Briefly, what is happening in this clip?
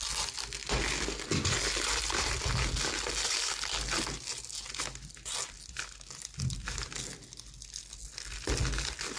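Plastic parcel wrapping and packing tape crinkling and tearing as a utility knife slits the package open and hands pull at it.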